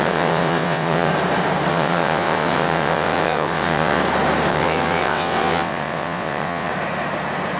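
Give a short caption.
D13E diesel locomotive running with a loud, steady engine drone and low hum.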